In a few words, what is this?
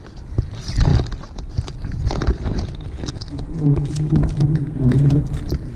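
bee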